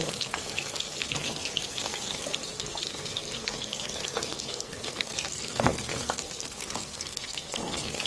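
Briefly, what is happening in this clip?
Flour-coated chicken wings deep-frying in hot oil in a pot: a steady crackling sizzle, with a few light knocks.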